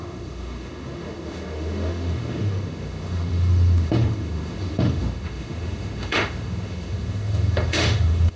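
Milkshake poured into a glass mason-jar mug, then the mug handled and set down on a wooden counter: a low rumble under four sharp knocks and clinks of glass, spread over the second half, with the rumble cutting off near the end.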